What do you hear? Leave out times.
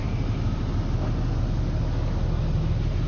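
2012 Ford F750's diesel engine idling steadily, heard from inside the cab.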